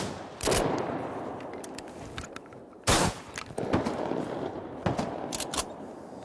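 Several hunters' shotguns firing at ducks overhead, about six shots in two volleys, each blast followed by a long rolling echo. The first shot and the one about two and a half seconds in are the loudest.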